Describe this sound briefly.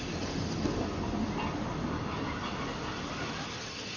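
Small Orenstein & Koppel 0-4-0 steam locomotive running slowly in, with a steady steam hiss and wheel noise that grow louder as it nears.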